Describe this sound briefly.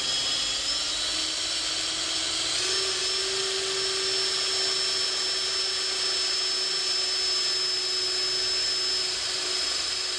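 Cordless drill-driver driving a self-drilling tech screw through an insulated clip into a frame tube, clutch set at 11: a few short runs of the motor with its whine rising and falling.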